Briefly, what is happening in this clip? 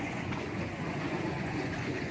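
A steady, even rushing noise with no clear pitch.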